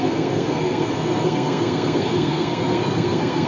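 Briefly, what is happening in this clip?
Steady noise of a fighter jet's engines and cockpit airflow heard inside the cockpit during a night carrier approach, unchanging throughout.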